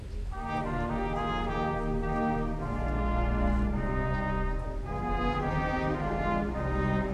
Rathaus, Isny im Allgäu, Weihnachtsblasen
Weihnachtsblasen 2009. Wie im Bilderbuch: Es lag Schnee, und eine recht große Menge Menschen versammelte sich unter dem Rathausbalkon, auf dem eine ca. zehn Mitglieder starke Blaskapelle Weihnachtslieder spielte. Trotz der eisigen Temperaturen bekamen die Musiker einen ganz ordentlichen Sound hin, die Arrangements waren wirklich sehr nett. Manche der anwesenden Zuhörer sangen auch mit – sehr feierlich ...
Baden-Württemberg, Deutschland, European Union, 24 December 2009